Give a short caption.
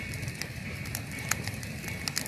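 Wood campfire burning in a fire pit, crackling with scattered sharp pops.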